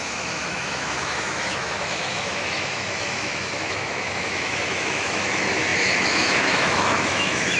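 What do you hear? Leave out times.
SpiceJet Bombardier Q400 turboprop airliner on the runway.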